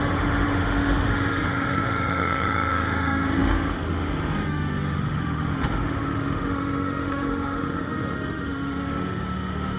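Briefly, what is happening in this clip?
Motorcycle engine running at road speed, heard from on board the bike. Its pitch rises and falls with the throttle.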